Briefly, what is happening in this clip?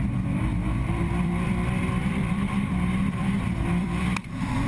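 Turbocharged S54 straight-six of a 1250 hp BMW E30 revving hard through a drift, its pitch rising and falling with the throttle.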